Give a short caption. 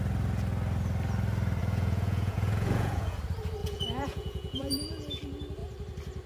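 A motor scooter's small engine running close by with a steady low hum and a person's voice over it.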